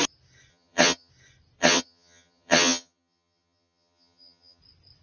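Four short, forceful blasts of breath from a person, like coughs, evenly spaced about a second apart, with faint puffs between them.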